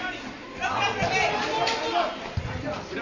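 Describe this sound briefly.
Overlapping voices of players and onlookers calling out and chattering during a volleyball rally.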